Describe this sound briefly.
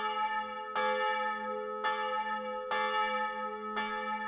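Church bells swinging in the tower, heard close up from inside the belfry, their clappers striking the bronze with a lasting hum beneath.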